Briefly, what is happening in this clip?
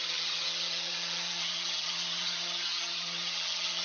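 Corded angle grinder running steadily as it grinds down the edge of a car's front bumper: a constant motor tone under a loud scraping hiss.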